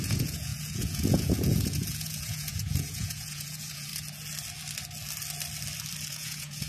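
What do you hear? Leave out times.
Stick welding on a steel anchor chain link.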